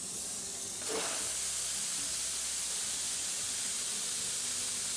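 Raw turkey sizzling and hissing as it goes into a 4-gallon cast iron Dutch oven preheated to 500 degrees. The hiss builds as it goes in, gets louder about a second in, then holds steady as the bird sears against the hot iron.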